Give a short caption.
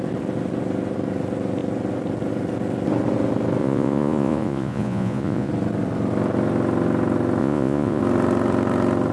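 Harley-Davidson touring motorcycle's V-twin engine running at cruising speed, a steady low drone with road and wind rush.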